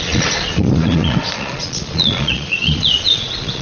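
A bird chirping a quick string of short high notes, starting about two seconds in, over a louder low rumble about a second in.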